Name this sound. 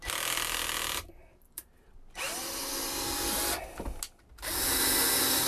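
cordless drill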